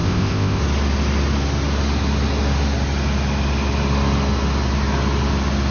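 Cessna 172SP's four-cylinder Lycoming engine and propeller running steadily in flight, a loud, even low drone heard from inside the cabin.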